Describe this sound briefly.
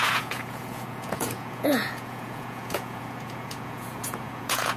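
Hard plastic robot-kit parts being cut from their sprue with scissors and handled.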